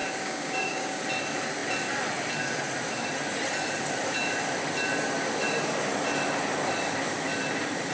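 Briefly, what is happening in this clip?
Passenger train rolling along the track.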